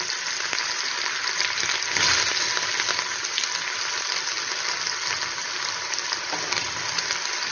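Chopped onions sizzling as they fry in hot oil in an iron kadhai, a steady hiss that swells briefly about two and a half seconds in.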